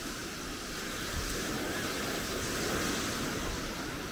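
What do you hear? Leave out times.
Steady beach ambience: surf washing with wind rumbling on the microphone.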